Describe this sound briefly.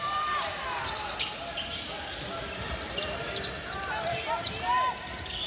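Live basketball in a gym: a ball bouncing on the hardwood floor, sneakers squeaking and players' and onlookers' voices echoing in the hall.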